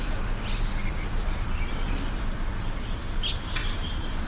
介達國小, 金峰鄉, Taitung County - Morning in school
at the school, birds sound, sound of children, Dog barking